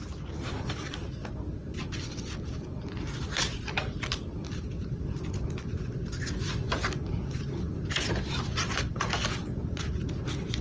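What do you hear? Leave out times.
Cardstock pages of a disc-bound paper recipe book being flipped and handled: scattered short paper rustles and flicks over a low steady background hum.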